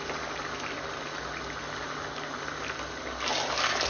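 Rice in hot water, butter and oil boiling hard in a pot, a steady bubbling. Near the end a bowl of hot water is poured in, a louder gush of liquid.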